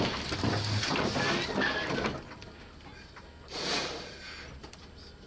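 Car crash: a vehicle strikes the kerb and a roadside sign, with a burst of impact and scraping noise lasting about two seconds, then another short crash about four seconds in.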